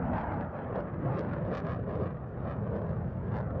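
Fighter jet flying past in afterburner: a loud, steady jet roar that cuts off suddenly near the end.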